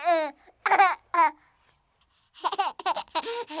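A baby laughing and babbling in short high-pitched bursts, with a pause about halfway through, then a quick run of giggles near the end.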